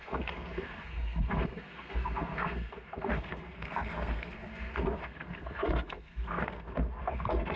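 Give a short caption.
Small river ripples lapping and splashing against a stand-up paddleboard's hull, with irregular sharp slaps and knocks and a steady low rumble of wind on the microphone.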